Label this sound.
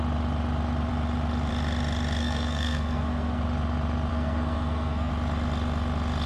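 scroll saw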